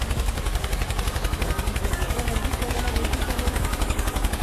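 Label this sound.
toy motor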